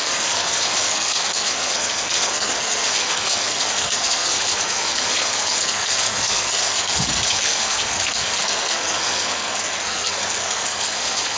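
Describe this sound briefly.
Heavy thunderstorm rain falling steadily: a dense hiss of rain with many sharp drop ticks.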